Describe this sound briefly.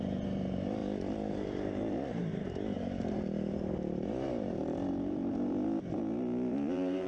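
Honda motocross bike's engine being ridden hard, the revs climbing and falling again and again as the rider accelerates, shifts and rolls off, heard from the rider's seat.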